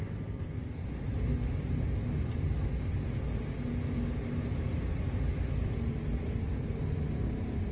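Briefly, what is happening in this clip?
Komatsu HD785-7 haul truck's V12 diesel engine and drivetrain running steadily under way, heard from inside the cab as a loud, even drone.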